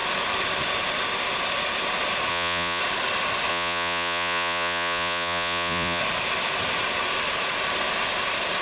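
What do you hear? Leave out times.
Steady hiss of steam from a standing metre-gauge steam locomotive.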